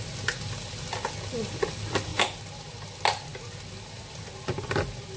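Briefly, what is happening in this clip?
Thick rendang paste of chilli, spices and coconut milk simmering in an aluminium pot: a steady low bubbling hiss, with a handful of sharp pops or clicks scattered through.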